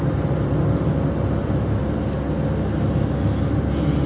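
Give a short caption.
Ford Fiesta being driven, heard from inside the cabin: steady engine and tyre road noise.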